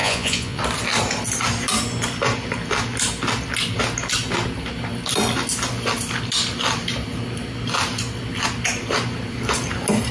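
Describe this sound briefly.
Close-miked eating of ramyeon noodles: steady chewing with many small wet clicks and smacks.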